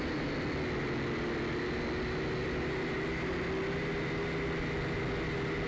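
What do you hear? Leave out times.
Syma X5C-1 quadcopter's four motors and propellers whining steadily while it hovers, heard close up through the drone's own onboard camera; the pitch wavers up and down as the motor speed is adjusted.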